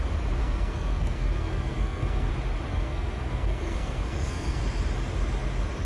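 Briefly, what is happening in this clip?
A car driving on a snow-covered road, heard from inside the cabin: a steady low rumble of engine and tyres.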